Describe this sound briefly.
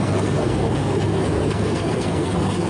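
Heavy diesel engine running hard under load as a truck stuck in mud is towed out.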